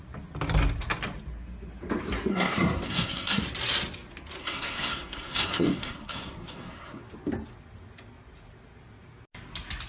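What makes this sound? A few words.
dog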